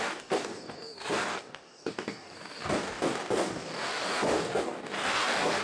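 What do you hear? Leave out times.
Aerial fireworks going off in a fast barrage.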